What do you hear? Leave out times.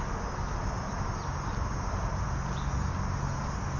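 Insects trilling steadily in a high, even chorus over a low steady rumble.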